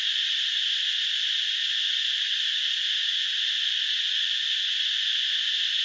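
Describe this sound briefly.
Steady insect chorus: a loud, dense, high-pitched drone that doesn't pulse or change.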